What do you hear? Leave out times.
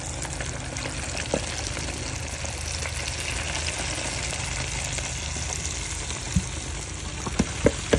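Breaded bream frying in a deep fryer: hot oil sizzling steadily.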